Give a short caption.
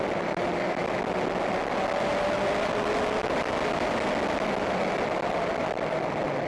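Honda motorcycle engine running under way, its revs rising and falling several times through the bends and gear changes, over a steady rush of wind and road noise.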